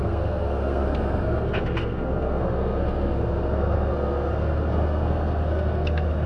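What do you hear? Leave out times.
John Deere 6930 tractor's six-cylinder diesel engine running steadily under load while pulling a seedbed cultivator.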